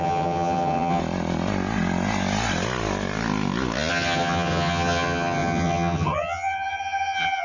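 Dirt bike engine revving on a rocky climb, the revs rising and falling several times. About six seconds in, a loud, high, drawn-out tone takes over for nearly two seconds.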